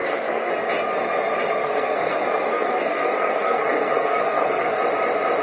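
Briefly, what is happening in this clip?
Proto-Sound 2.0 speaker in an MTH O-gauge CSX SD35 model locomotive playing a steady diesel engine drone.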